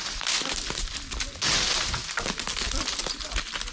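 A long wooden pole beating oak branches to knock acorns down: two strikes, each a loud rush of shaken leaves, followed by a scatter of many small clicks as acorns and twigs drop onto the dry, stony ground.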